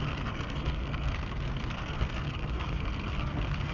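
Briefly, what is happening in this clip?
A car being driven: a steady low hum of engine and tyres with an even hiss over it.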